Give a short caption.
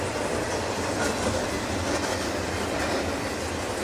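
Double-stack intermodal container train's well cars rolling past: a steady rumble and clatter of steel wheels on the rails.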